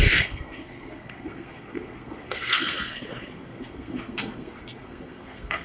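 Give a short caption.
A sheet of paper being handled and folded by hand on a table.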